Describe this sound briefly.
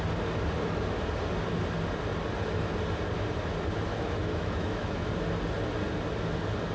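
Passenger train running, heard from inside the driver's cab: a steady rumble and hum with a few sharp clicks along the way. The sound eases off slowly as the train slows on its approach to a station.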